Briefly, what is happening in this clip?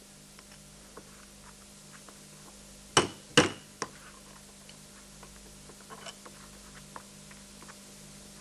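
Hammer blows on a cobbler's hole punch, driving it through a strip of rubber sole.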